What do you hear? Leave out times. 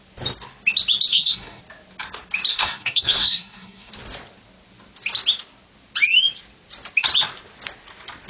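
Small bird chirping in quick, irregular bursts of short high calls, with scratchy clicks between them.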